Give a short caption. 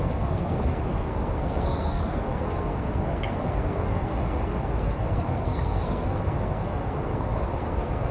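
Outdoor riverside ambience on a spring morning.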